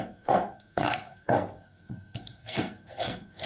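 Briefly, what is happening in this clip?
Kitchen knife chopping capsicum into small thin pieces on a chopping board.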